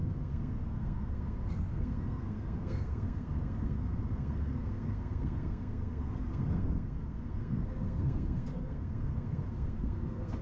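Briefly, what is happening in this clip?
Class 331 electric multiple unit running along the line, heard from the driver's cab: a steady low rumble of wheels on rail with a faint steady whine and scattered sharp clicks and knocks.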